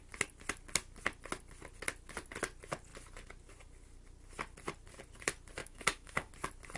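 A deck of tarot cards being shuffled by hand: quick papery card-on-card clicks and flicks, several a second, easing briefly about three and a half seconds in.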